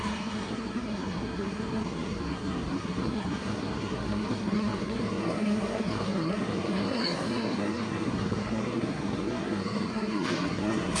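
R188 subway train on the 7 line rolling slowly along the platform and braking to a stop, a steady rumble with a low hum. Just before the end there is a short, loud hiss of air as it comes to a halt.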